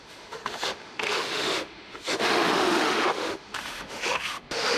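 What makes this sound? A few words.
trowel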